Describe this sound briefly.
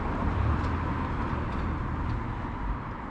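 Street traffic: a car driving past.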